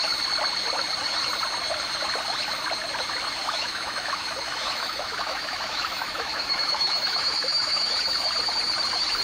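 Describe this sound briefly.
Higurashi evening cicadas calling in a high, pulsing chorus that swells louder a few times, over a small forest stream trickling and babbling steadily.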